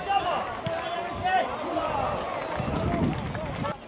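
Footballers' voices calling out on the pitch during open play, with a few thuds of the ball being kicked.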